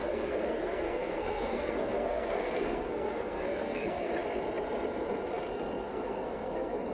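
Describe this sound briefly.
RC crawler's 540-size electric motor and geared drivetrain whining under load as the truck grinds through mud, its tyres churning the wet dirt. The sound stays fairly even and swells somewhat in the later part.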